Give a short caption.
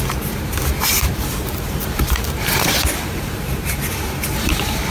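Plastic selfie-stick tripod handled while its folding legs are opened out: faint handling noise with several sharp clicks spread through it.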